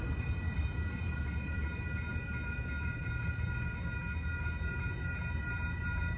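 Railroad crossing bell ringing steadily over the low rumble of a Union Pacific freight train at the crossing.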